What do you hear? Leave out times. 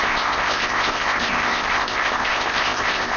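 A large audience applauding steadily, many hands clapping together.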